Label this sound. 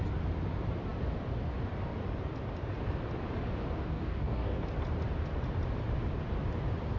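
vehicle engine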